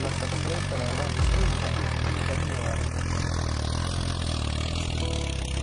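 Swaraj tractor's diesel engine running steadily under load while it pulls a plough through dry soil.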